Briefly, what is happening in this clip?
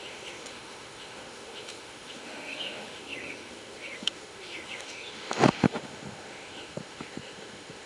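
Outdoor ambience with birds chirping over and over, and the soft footfalls of a horse cantering on a sand arena. A few sharp knocks stand out.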